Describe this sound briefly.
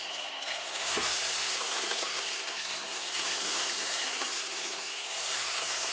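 Hart stick vacuum running with a steady motor whine while sucking up a pile of multicoloured confetti-like debris from carpet, the pieces crunching and crackling in constant quick clicks as they rattle up into the dust bin.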